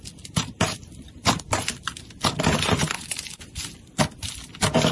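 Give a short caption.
Purple slime being stretched and squeezed by hands, giving an irregular run of sticky clicks, pops and crackles.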